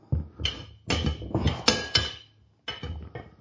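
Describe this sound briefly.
Steel tire irons clanking and scraping against a riding mower tire's steel rim on a manual tire changer as the tire bead is pried off.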